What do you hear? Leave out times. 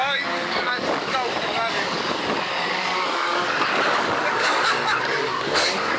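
Racing hatchback engines revving up and down as the cars lap the track, with tyres skidding on the corners.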